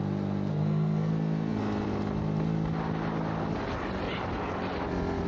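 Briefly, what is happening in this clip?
Single-cylinder ATV engine running under way, its pitch stepping and gliding up and down as the throttle opens and closes, over a steady rush of noise.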